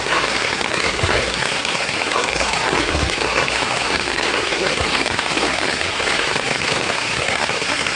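Steady rain falling on leaves and grass, a constant hiss pattered with many small drop ticks. A couple of dull low thumps come about one and three seconds in.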